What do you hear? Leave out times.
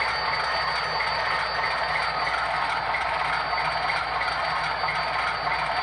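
Model railway turntable's drive motor and gearing whirring steadily as the bridge rotates, with a thin steady high whine over a fine mechanical rattle.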